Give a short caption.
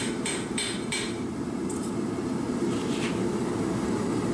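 Gas forge burner running steadily while a hammer strikes red-hot stainless steel wire on an anvil, flattening it. A few single blows.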